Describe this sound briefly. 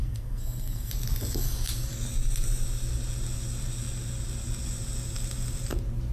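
Long drag on a mechanical-mod e-cigarette with a 510 cartomizer: faint scattered crackles and clicks over a steady low hum.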